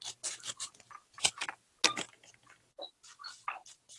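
Scissors cutting construction paper into strips: a run of faint, irregular snips and paper crinkles, the sharpest about one and a half and two seconds in.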